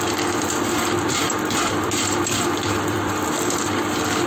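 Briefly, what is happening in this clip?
Dry whole-grain fusilli stirred in a frying pan with a wooden spatula.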